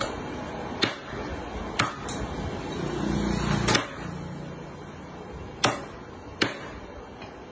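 Meat cleaver chopping roasted meat on a thick round wooden chopping block: about nine sharp, irregular chops, with a low hum swelling briefly near the middle.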